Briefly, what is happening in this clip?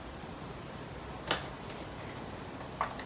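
Plastic Lego pieces clicking as they are handled and pressed together: scattered sharp clicks.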